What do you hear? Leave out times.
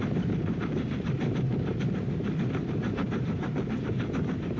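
WT class 2-6-4T steam tank locomotive hauling a train of wagons.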